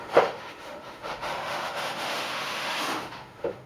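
Styrofoam packing insert scraping against cardboard as a box is pulled off it: a sharp knock about half a second in, then a long rough rub that stops near the end.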